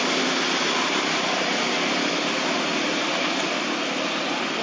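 Steady, even background noise with a thin, high steady tone running through it; no distinct calls or knocks stand out.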